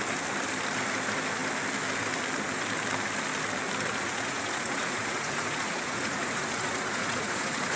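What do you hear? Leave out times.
Heavy rain falling steadily, a constant even hiss that does not let up.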